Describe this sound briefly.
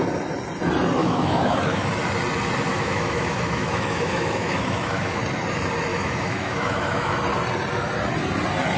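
Oxy-fuel gas welding torch (Donmet 132A micro) burning steadily with a dense hissing flame noise while a pipe joint is welded.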